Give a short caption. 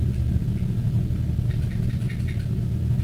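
Steady low hum of background noise.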